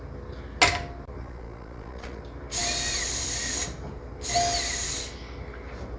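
A sharp click, then two short runs of a small electric motor, each about a second long, spinning up and winding down.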